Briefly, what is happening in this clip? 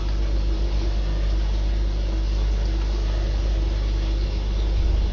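Metal teaspoon clinking and scraping and a foil bag crinkling as brine shrimp eggs are spooned into a small plastic jar.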